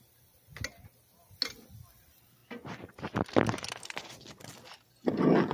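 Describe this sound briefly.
Handling noise close to the microphone: a couple of clicks.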